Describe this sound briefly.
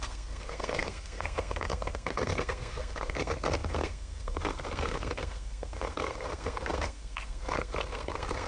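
Slow fingernail scratching on a textured fabric-covered sunglasses case: a run of short scratching strokes with brief pauses between them, over a steady low hum.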